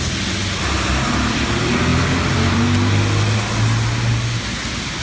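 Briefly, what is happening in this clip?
Street traffic on a wet road.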